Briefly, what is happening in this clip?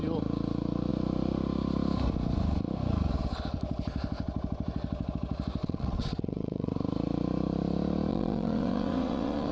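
2010 Yamaha WR250R's 250 cc single-cylinder four-stroke engine under way, revving up and down as the rider works the throttle and gears.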